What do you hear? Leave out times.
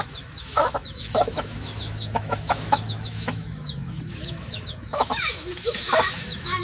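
Domestic chickens clucking repeatedly, with a steady run of short high chirps through the whole stretch.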